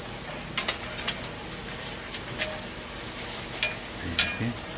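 Hotteok (Korean sweet filled pancakes) sizzling steadily in oil on a flat steel griddle, with several sharp clicks of metal tongs against the griddle; the loudest click comes near the end.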